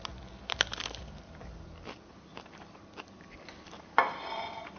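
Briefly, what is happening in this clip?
A person bites into a burger and chews.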